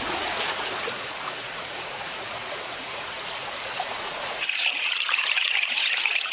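Irrigation water rushing out under a sluice gate into a concrete channel, a steady stream sound with a short burst just after the start. About four seconds in it changes abruptly to a thinner, higher trickling hiss of running water.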